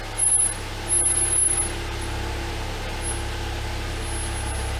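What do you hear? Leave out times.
2012 Scion tC's 2.4-litre inline-four engine running as the car creeps slowly forward, growing louder as it draws near.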